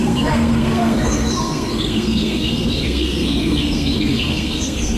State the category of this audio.
Soundscapes > Nature